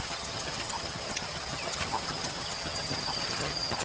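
Soft, uneven hoofbeats of a ridden horse on a sand arena, faint against a steady high insect drone.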